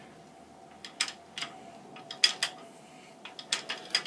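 Metal clicks and clinks of a Ridgid 00-R hand ratchet pipe threader as its die head is fitted onto the oiled end of a black iron pipe and the ratchet handle is taken up: about ten short, sharp clicks in irregular small groups.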